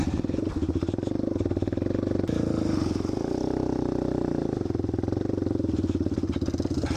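Yamaha TT-R230's single-cylinder four-stroke engine running under way on a trail ride, its note rising and falling a little with the throttle, then easing off near the end.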